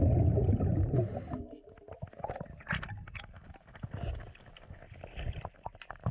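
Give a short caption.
Heard underwater.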